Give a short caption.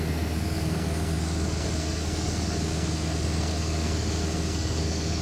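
Cessna 172 Skyhawk's engine and propeller running steadily in flight, heard inside the cabin as an even drone with a constant rush of air.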